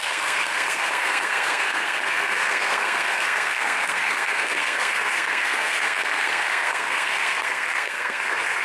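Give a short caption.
A string orchestra's final chord has just died away.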